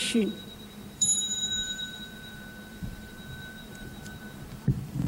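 A small ritual bell struck twice, about two seconds apart, each stroke ringing high and fading, over a lower bell tone that rings on until near the end; the strokes cue the bowing and rising of the prostrations. A voice calls out briefly twice after the first stroke, and a sharp knock sounds near the end.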